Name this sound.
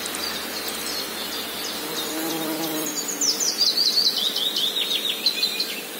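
songbird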